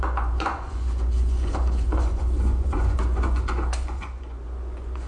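Phillips screwdriver and hands working the sheet-metal bottom plate off a vintage Sansui stereo receiver: scattered metallic clicks, taps and scrapes as the screws come out, over a steady low hum.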